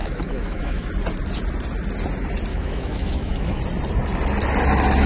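Water running from a wall tap and splashing onto cupped hands and the stone basin below, a steady pattering that gets louder near the end.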